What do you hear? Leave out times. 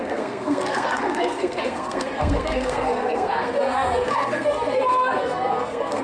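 Indistinct chatter of several voices in a room, with the crinkle of wrapping paper being handled.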